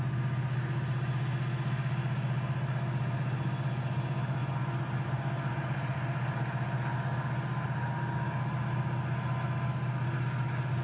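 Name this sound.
diesel locomotive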